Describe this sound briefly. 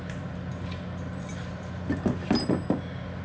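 Metal clanks and knocks from steel tailgate latch hardware being handled and fitted on a dump truck.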